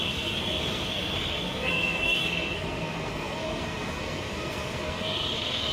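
Steady, loud road-traffic noise, with vehicle horns sounding now and then.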